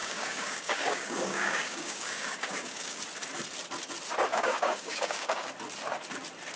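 Water from a pistol-grip garden hose nozzle spraying onto a mountain bike's frame and wheels and the wet wooden deck beneath. It makes a loud, steady hiss with spatter and cuts off suddenly near the end.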